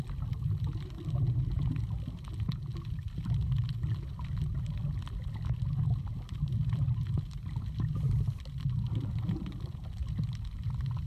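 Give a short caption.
Underwater sound picked up by a camera while snorkeling: a steady, muffled low rumble of water moving around the camera, with scattered faint clicks and crackles.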